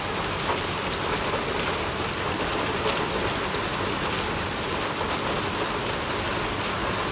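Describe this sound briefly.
Steady rain falling, an even hiss with scattered drops tapping close by.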